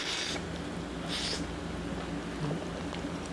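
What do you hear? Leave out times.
A man eating a large bite of eggs Benedict.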